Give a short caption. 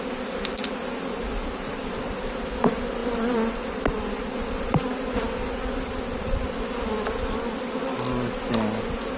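Honeybees buzzing around an open hive: a steady hum, with single bees' buzz rising and falling in pitch as they fly close past. A few sharp clicks stand out over it.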